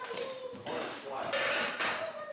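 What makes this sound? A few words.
hammer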